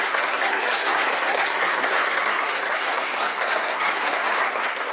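Audience applauding, many hands clapping together in a dense patter that eases off slightly near the end.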